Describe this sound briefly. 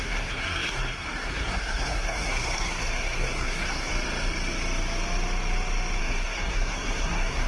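Go-kart's single-cylinder engine running at full throttle on a lap, its pitch rising on the straights and dipping into the corners, over and over.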